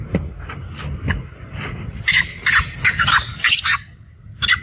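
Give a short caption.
Macaque screaming.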